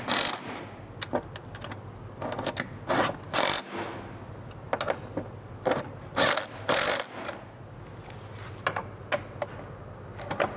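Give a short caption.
Cordless impact driver with a 1/2-inch socket running in short, repeated bursts, tightening the 5/16 bolts and serrated flange nuts of the rock slider's pinch seam bracket, with clicks of the tool and hardware between the bursts.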